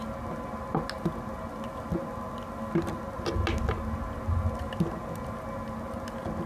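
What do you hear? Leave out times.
Hands sifting through and handling cut pieces of soft glycerin soap, giving irregular light clicks and taps as the pieces knock together, several louder ones among them.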